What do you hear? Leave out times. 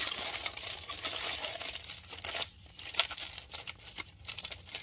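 Aluminium foil crinkling as it is wrapped and squeezed tightly around a packed block of cornstarch, with a few short pauses in the handling.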